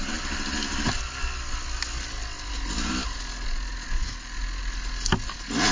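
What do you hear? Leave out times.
Dirt bike engine being ridden, revving up and dropping back over and over as the throttle opens and closes through the turns, over a steady low rumble.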